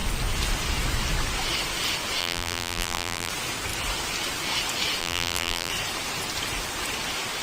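Steady water ambience, an even hiss like rain or running water, with a low rumble fading away over the first second or two and faint higher patches coming and going.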